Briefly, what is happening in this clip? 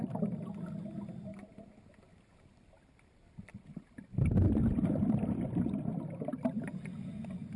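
A scuba diver's exhaled bubbles rushing and gurgling out of the regulator, recorded underwater.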